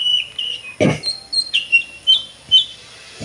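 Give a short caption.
Oriental magpie-robin calling: a run of short, squeaky whistled chirps, some rising and some falling.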